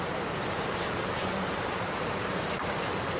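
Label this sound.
ladle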